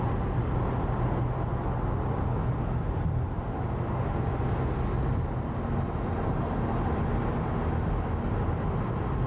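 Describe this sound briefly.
Steady road noise inside a moving car's cabin at freeway speed.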